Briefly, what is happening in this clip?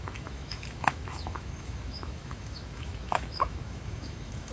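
A litter of young puppies whimpering and squeaking in their den.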